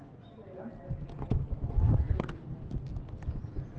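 Irregular clicks and knocks, the loudest a thump about two seconds in: handling noise from a handheld camera being swung round while walking.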